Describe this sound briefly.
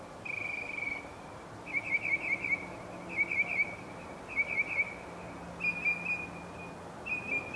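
Northern mockingbird singing: short chirped and whistled phrases, each repeated several times in quick succession before it switches to a different one.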